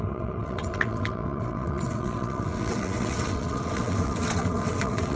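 Chinese diesel heater running with a steady, even hum of several held tones, growing a little louder near the end. Scattered light clicks and soft steps sound over it.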